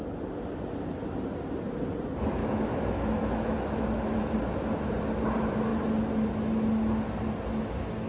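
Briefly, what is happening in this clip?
SEPTA subway-surface trolleys (Kawasaki light-rail cars) running on the rails in an underground station, a rumble that grows louder.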